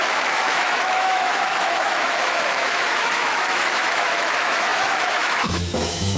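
Concert audience applauding, an even clatter of clapping that cuts off abruptly about five and a half seconds in. A jazz combo with upright bass and drums then starts playing.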